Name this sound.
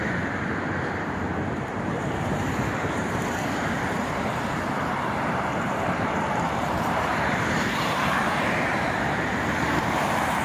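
road traffic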